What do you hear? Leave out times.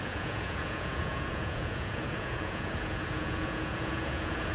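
Cabin sound of a moving 2006 New Flyer electric trolleybus: a steady hum of motor and ventilation fan over road noise.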